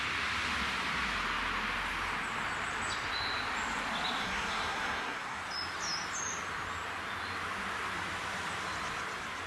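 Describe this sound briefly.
Small birds chirping in short scattered phrases over a steady rushing background noise that swells and eases.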